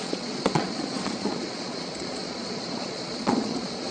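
A few short knocks and scrapes of a phone being handled and set down on a mesh table, over a faint steady background.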